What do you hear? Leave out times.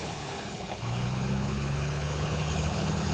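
Diesel engine of a Tata 3718 heavy truck idling, heard close to its exhaust pipe.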